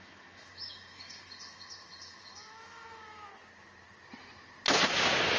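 A single rifle shot about five seconds in, its report fading away in a long echo that rolls on for several seconds. Before it, faint bird chirps.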